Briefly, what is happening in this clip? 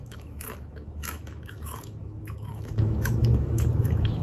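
A Doritos tortilla chip bitten and chewed close to the mouth.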